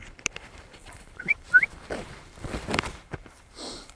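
Footsteps through heather with the rustle and knock of clothing and kit as a man walks uphill. About one and a half seconds in come two short rising squeaks.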